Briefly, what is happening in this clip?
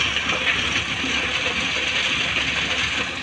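John Deere 5210 4x4 diesel tractor running steadily under load, pulling a 6-foot rotavator through dry soil.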